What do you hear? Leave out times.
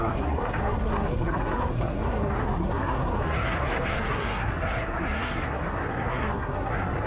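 Wind and rolling-tyre noise picked up by a bicycle-mounted GoPro's microphone while riding: a steady low rush whose upper hiss swells and fades unevenly.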